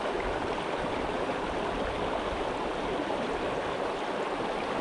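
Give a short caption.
Shallow rocky creek running steadily over rock ledges and riffles, an even rushing of water.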